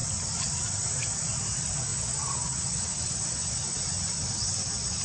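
Steady high-pitched insect chorus over a low steady rumble, with a brief rising chirp about four and a half seconds in.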